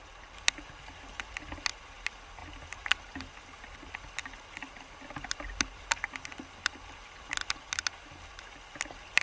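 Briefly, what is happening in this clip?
Shallow river rapids rushing over rocks, heard from close to the water: a steady rush with many irregular sharp splashes and plops.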